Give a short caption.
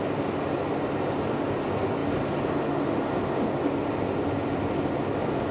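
Car engine and tyre noise heard from inside a moving car.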